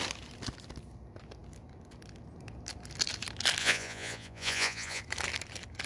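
Foil trading-card booster pack wrapper being crinkled and torn open, in a run of short crackly bursts in the second half.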